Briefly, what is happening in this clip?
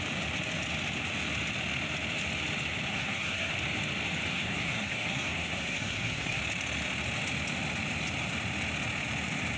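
John Deere 5055E-based combine harvester running steadily under load while cutting paddy in mud: the diesel engine and the threshing machinery.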